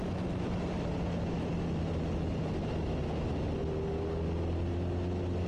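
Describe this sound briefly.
BMW HP2 Sport's boxer-twin engine pulling steadily on the move, with a constant rush of wind and road noise on an onboard microphone.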